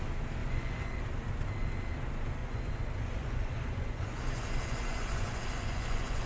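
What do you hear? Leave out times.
Truck engine and road noise heard from inside the cab while driving, a steady low rumble, with a faint high beeping tone repeating in places.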